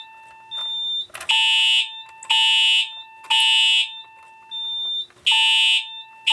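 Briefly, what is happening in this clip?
Simplex 4901-9820 fire alarm horn sounding in the temporal code-3 pattern (three blasts, a pause, repeating), set off by a pull-station alarm. It is very loud.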